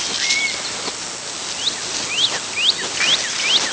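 Birds calling: a short level whistle near the start, then a run of quick rising chirps, about two a second, from about two seconds in.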